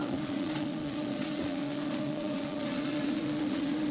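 Dust-extraction vacuum running with a steady hum as its hose sucks up loose wood chips.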